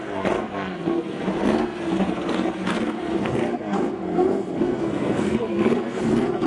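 Engine of a chopped VW Beetle rat rod running and being revved up and down over and over as the car rolls away.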